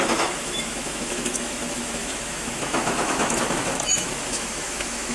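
A rhythmic mechanical rattle that stops about half a second in, then a few separate light clicks and taps of metal parts being handled at a car's radiator and condenser assembly.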